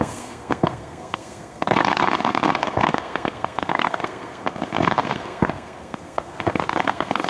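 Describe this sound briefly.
Fireworks going off.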